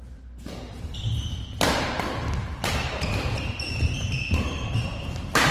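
Badminton doubles rally: rackets striking the shuttlecock five times, about a second apart, the last hit the loudest, over players' feet thudding on the court.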